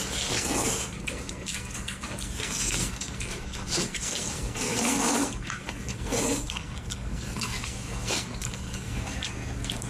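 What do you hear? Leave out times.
Several people slurping and chewing jjajangmyeon noodles, with irregular wet slurps and small clicks of chopsticks and bowls over a steady low hum.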